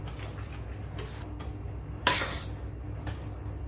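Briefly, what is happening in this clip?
Whipped cream squirting from a piping bag onto sponge cake layers.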